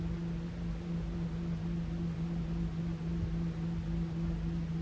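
Heavy diesel engine idling as a steady, even hum with a constant low tone over a low rumble and hiss.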